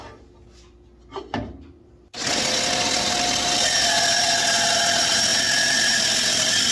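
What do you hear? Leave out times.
Shopsmith bandsaw with a sharp half-inch blade cutting through a thick cherry blank.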